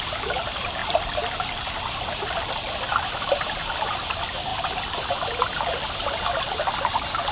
種瓜坑溪, 成功里Puli Township - Stream sound
The sound of the stream
Zoom H2n MS+XY +Spatial audio